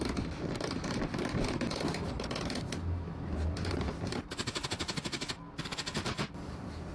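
Screws being driven into the plastic front bumper at the wheel-arch edge: rattling clicks and knocks from the tool and fastener, with a fast, even run of clicks, about a dozen a second, a little past halfway.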